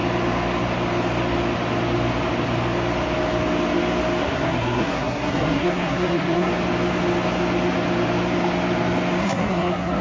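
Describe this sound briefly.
Steady cabin hum of an MTR Airport Express CAF train carriage: several constant tones over an even wash of machinery and ventilation noise, with no change in level.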